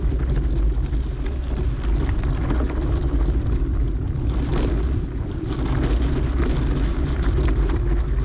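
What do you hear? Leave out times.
Mountain bike riding along a dirt trail: a steady low rumble of tyres and wind noise, with frequent small rattles and clicks from the bike.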